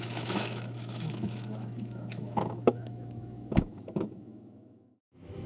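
Plastic bag of lemons rustling and crinkling as it is handled at a fridge, then several sharp knocks as the fridge door is closed, the sound fading out to silence just after. A steady low hum runs underneath and comes back at the end.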